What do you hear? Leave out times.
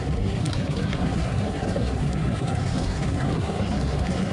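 Boat motor running steadily, a low even hum.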